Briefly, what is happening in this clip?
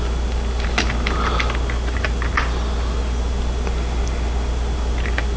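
Computer keyboard being typed on: slow, irregular single keystrokes, a few quick ones bunched together, over a steady low hum.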